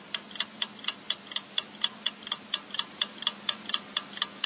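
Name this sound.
clock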